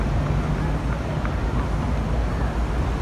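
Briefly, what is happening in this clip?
Outdoor city ambience: a steady rumble of road traffic, with a couple of faint clicks.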